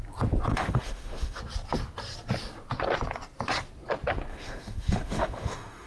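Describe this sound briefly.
Detailing brush scrubbing degreaser foam over engine-bay plastics and under the hood, an uneven run of scrapes, rubs and small clicks.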